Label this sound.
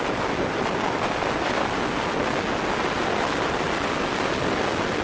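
wind noise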